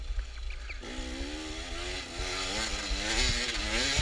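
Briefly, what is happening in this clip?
KTM dirt bike engine revving hard and easing off again and again, its pitch sweeping up and down with each burst of throttle.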